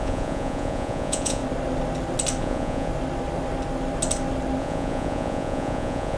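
A few faint computer mouse clicks, a quick pair then two single clicks spread over the next few seconds, over a faint steady hum.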